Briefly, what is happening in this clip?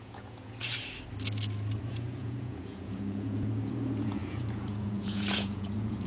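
Two dogs play-wrestling, mouthing at each other.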